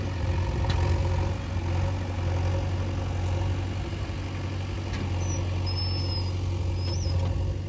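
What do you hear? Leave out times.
Diesel engine of site machinery running steadily with a low, even drone.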